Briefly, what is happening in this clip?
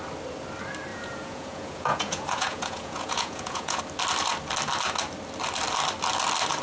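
A plastic 3x3 Rubik's cube being turned fast in the hands: rapid clacking of the layers in quick flurries with short pauses.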